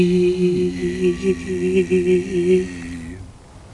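A man crying in one long, drawn-out, wavering wail held on a low pitch, which stops about three and a half seconds in.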